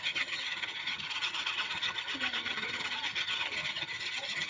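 Continuous rapid scraping and rubbing by hand on a small electric fan motor part being cleaned, a dense scratchy sound made of many quick strokes.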